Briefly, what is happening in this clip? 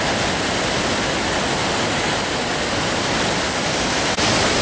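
Maskinongé River waterfall and rapids rushing loudly over rock: a steady, dense wash of falling and churning water.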